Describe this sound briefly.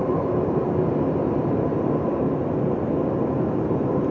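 Pratt & Whitney JT9D-7R4D turbofans of a 1983 Boeing 767-200 freighter departing.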